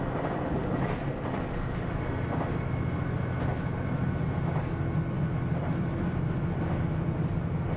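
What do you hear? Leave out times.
Cabin sound of a JR Shikoku 2000 series diesel railcar under way: a steady engine drone from under the floor with whining tones and scattered rail-joint clicks.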